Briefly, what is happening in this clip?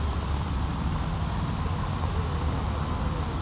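Heavy rain and road traffic on a flooded street: a steady hiss of rain and of tyres running through standing water, mixed with the engines of passing vehicles.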